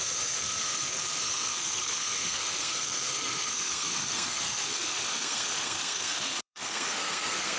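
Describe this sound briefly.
Steady rushing of falling water.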